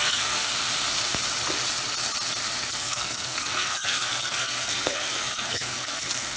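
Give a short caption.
Marinated chicken pieces frying in smoking-hot vegetable oil in a metal pot.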